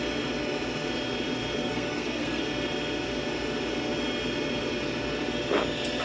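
Steady whir of a Gateway 2000 386/33 desktop PC's cooling fan running with the case open, with a light tap near the end.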